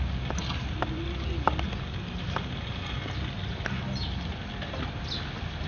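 A few sharp, irregular taps of a cleaver on a wooden cutting board, over a steady low rumble and a few short, high, falling chirps.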